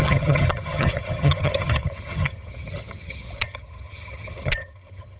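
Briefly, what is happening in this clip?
Footsteps crunching through dry tall grass and brush.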